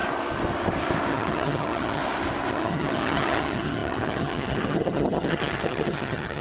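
Wind buffeting the microphone in gusts, with a steady engine drone running under it.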